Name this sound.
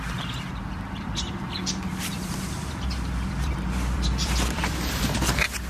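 engine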